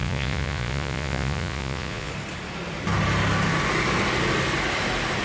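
Street traffic with a motor vehicle engine running steadily. About three seconds in it suddenly gets louder as a motorcycle rides along the cobbled street.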